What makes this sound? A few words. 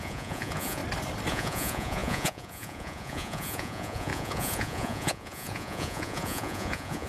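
stationary engine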